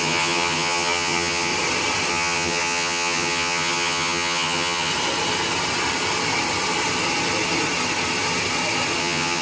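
Steady, even whooshing of sawmill machinery running without cutting, the saw's motor and blade turning freely at a constant speed.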